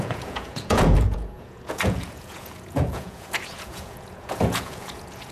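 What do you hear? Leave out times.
A run of irregular knocks and thuds.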